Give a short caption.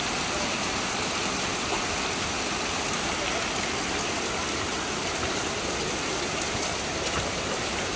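Steady rushing of flowing water.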